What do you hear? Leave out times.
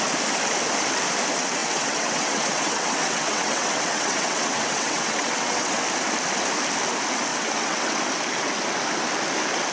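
A rocky river running over stones and riffles.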